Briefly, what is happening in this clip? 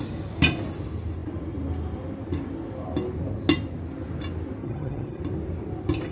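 Popcorn kernels starting to pop in hot oil in a pan covered with a glass lid.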